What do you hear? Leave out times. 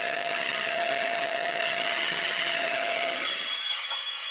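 Vacuum cleaner running steadily as it is pushed over carpet, a steady rushing noise with a faint whine.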